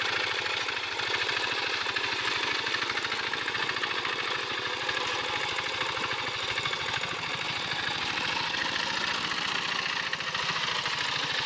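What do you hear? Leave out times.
Small single-cylinder diesel engine of a Quick Capung Metal two-wheel hand tractor running steadily under load as it ploughs a flooded rice paddy.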